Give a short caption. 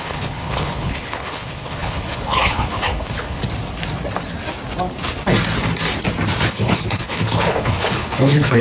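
Cattle calling with bleat-like calls, with low thuds in between.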